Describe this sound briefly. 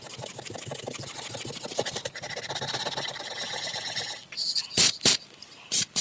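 Wet sanding with 800-grit paper on a paper hole puncher's base: a faint, steady rubbing of back-and-forth strokes.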